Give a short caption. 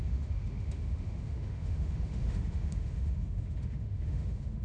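Bus engine and road noise heard from inside the passenger cabin while driving: a steady, loud low rumble.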